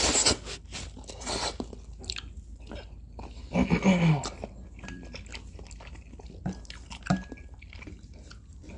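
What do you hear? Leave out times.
Close-miked eating.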